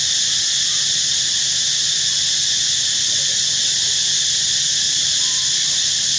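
Steady insect chorus: an even, loud high-pitched hiss that does not change, over a low hum.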